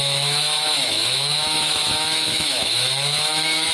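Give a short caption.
Petrol chainsaw cutting into a solid trembesi (rain tree) slab.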